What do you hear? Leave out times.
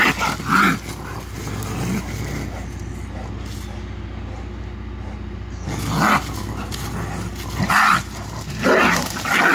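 Blue Lacy dog fighting a raccoon.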